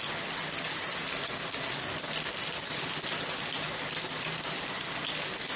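Breadcrumb-coated spring rolls deep-frying in hot oil in a pan: a steady sizzle full of small pops and crackles.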